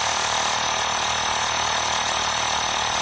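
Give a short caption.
12-volt DC portable air compressor (tyre inflator) running steadily with a fast, even rattle, pumping air into a car tyre through its hose.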